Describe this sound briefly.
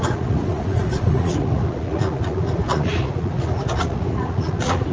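Felt-tip marker on a paper worksheet: a run of faint, short scratching strokes as numerals are written, over a steady low hum.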